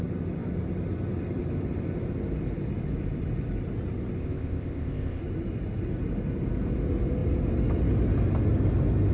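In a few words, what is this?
jet engine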